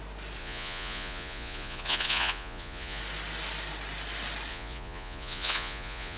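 Paper wrapping rustling as it is unfolded from a framed painting, in two short bursts, about two seconds in and again about five and a half seconds in, over a steady hiss.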